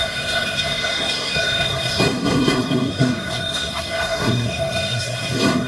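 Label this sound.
steam locomotive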